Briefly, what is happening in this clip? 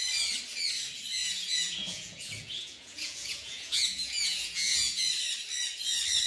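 A flock of caged parrots and parakeets screeching and chattering loudly without pause, with wings flapping now and then.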